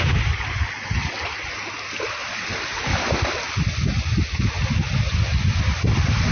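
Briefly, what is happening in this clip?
Wind buffeting the microphone with uneven low gusts, over a steady hiss of wind and small waves on the shore.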